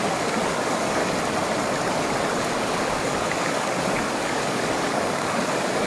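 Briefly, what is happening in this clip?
River water rushing steadily, an even unbroken hiss.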